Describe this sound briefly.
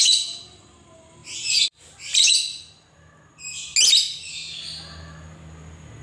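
Fischer's lovebird giving its long "ngekek" chatter.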